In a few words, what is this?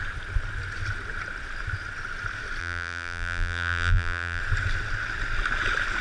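river water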